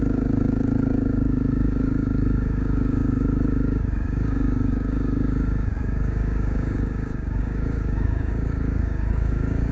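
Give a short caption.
2018 Honda CRF250L's single-cylinder four-stroke engine running under way on the ride.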